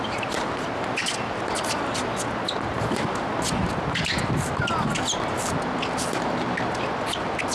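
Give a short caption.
Tennis ball play on an outdoor hard court.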